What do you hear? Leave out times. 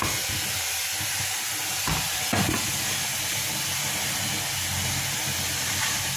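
Steady hiss from a stovetop burner heating a griddle pan.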